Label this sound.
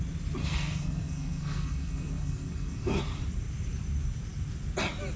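breathing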